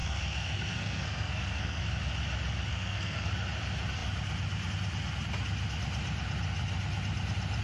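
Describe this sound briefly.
ZCU-30 diesel-electric locomotive's engine running steadily as the locomotive rolls slowly up close.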